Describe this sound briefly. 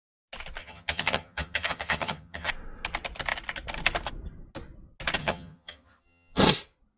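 Typing on a computer keyboard.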